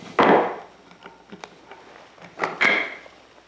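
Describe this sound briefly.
Cordless drill-driver driving pocket-hole screws through Kreg-jig holes to join a pine chair rail to a leg.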